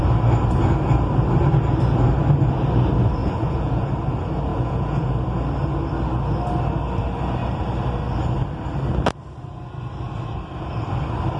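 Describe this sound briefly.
Dubai Metro train running along the elevated track, heard from inside the carriage as a steady rumble.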